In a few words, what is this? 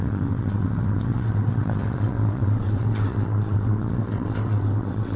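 metal handling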